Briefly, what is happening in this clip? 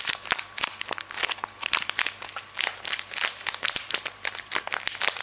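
Crinkly plastic snack-bar wrapper being crumpled and twisted between the fingers: a dense, unbroken run of irregular crackles.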